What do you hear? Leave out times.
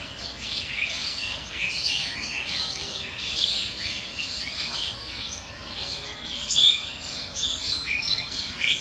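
Many small birds chirping continuously, a dense chatter of short, high calls overlapping one another.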